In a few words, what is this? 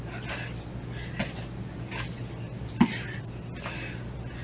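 footsteps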